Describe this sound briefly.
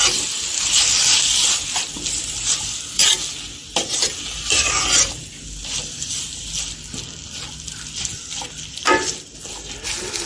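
Eggs and grated vegetables frying in soybean oil in a stainless steel karai, stirred with a metal spatula that scrapes and knocks against the pan at irregular moments.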